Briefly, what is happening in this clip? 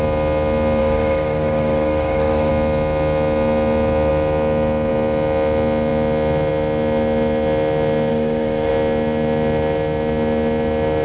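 IAE V2500 turbofan engines of an Airbus A320 running steadily in the climb, heard inside the cabin: an even whine made of several steady tones over a low drone that pulses slowly and regularly.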